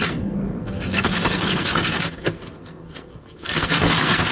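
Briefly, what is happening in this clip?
A carrot rubbed quickly up and down a stainless-steel box grater: a fast, even run of rasping scrapes, shredding the carrot, broken by a few short pauses.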